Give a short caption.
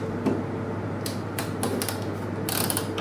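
Screwdriver backing the screws out of a Cisco ASA 5508-X firewall's metal top cover: small irregular clicks and ticks of the tool on the screws, coming in clusters.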